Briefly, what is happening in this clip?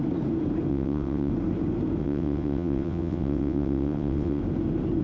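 Steady cabin noise inside a Boeing 737-800 in descent, heard from a window seat over the wing: the even rumble and hum of the CFM56-7B engines and airflow over the fuselage, unchanging throughout.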